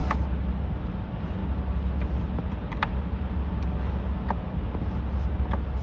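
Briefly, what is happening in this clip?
Light, irregular clicks of a hand screwdriver turning screws into the stand bracket on the back of a TV, over a steady low background hum.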